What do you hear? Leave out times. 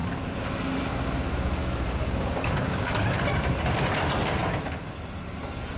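Sumitomo SH240 hydraulic excavator running under load as its demolition grapple tears apart a subway car body. A steady engine rumble is broken by repeated loud bursts of metal crunching and scraping, and a high whine rises and falls over and over.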